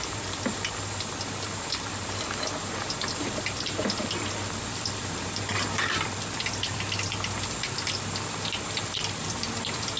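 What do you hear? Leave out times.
Battered shrimp deep-frying in a wok of hot oil.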